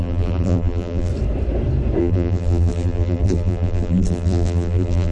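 Steady low rumble of a moving passenger train, heard inside a sleeper carriage, with a few faint taps.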